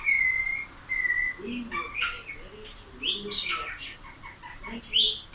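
Budgerigar chattering and warbling: a quick string of short chirps and squeaks, with two brief whistled notes about half a second in and a louder sharp chirp near the end.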